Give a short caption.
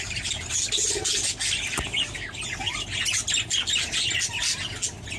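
A flock of budgerigars chattering and warbling in an aviary, a busy run of overlapping chirps and squawks.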